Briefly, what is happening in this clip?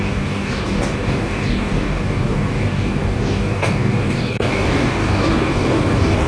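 Outdoor garden ambience: small birds chirping repeatedly over a steady hum of insects, with a few sharp clicks. The background changes abruptly several times.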